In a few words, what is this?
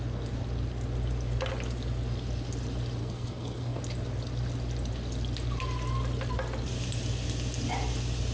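frying food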